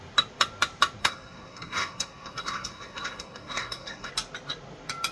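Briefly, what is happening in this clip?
A spoon stirring gravy in a Pyrex glass measuring jug, clinking against the glass.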